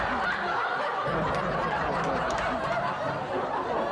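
A group of people laughing, continuous and overlapping, without a break.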